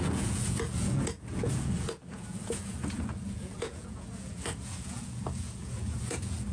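Irregular sharp knocks of butchering work on a chopping block, about nine of them roughly a second apart, over a steady low hum of background noise.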